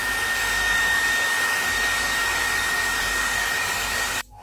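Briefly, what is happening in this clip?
Handheld hair dryer running steadily on wet hair, a hiss of blowing air with a steady whine.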